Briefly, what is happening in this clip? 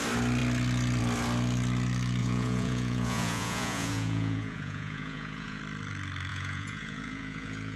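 A loaded vehicle's engine labouring up a steep, slippery hill on chained tyres.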